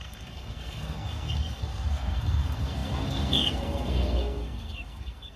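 Chicks peeping, a few short high peeps that come more often near the end, over a low rumble that builds up, is loudest around the middle and fades away.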